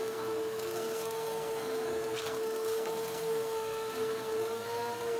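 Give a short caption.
Upright bagless vacuum cleaner running on a shag rug, with a steady motor whine.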